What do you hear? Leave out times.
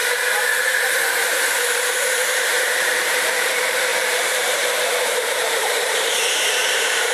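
Electric indoor racing karts running laps around the track, a steady whine from their motors with a hiss over it.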